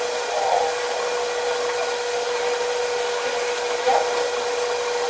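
Silicone spatula stirring and pressing buttered graham cracker crumbs against a ceramic bowl: soft scraping and rubbing, a little louder about half a second in and again around four seconds in, over a steady hiss and a faint constant hum.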